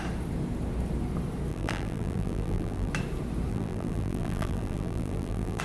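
A pot of minced saluyot (jute leaves) with chicken bubbling at the boil, with five sharp clicks of the ladle against the pot as it is stirred.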